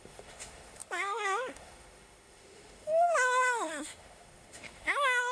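A cat meowing three times, each meow drawn out for just under a second and falling in pitch at the end, with short pauses between.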